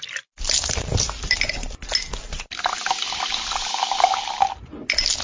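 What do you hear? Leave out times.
Drinks poured into a clear bear-shaped drink bottle in several short, abruptly cut takes: liquid splashing in as it fills, a hissing pour with a slowly rising filling tone.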